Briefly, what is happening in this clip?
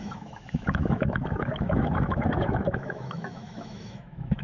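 Scuba diver breathing through a regulator underwater: a short hiss on each inhale.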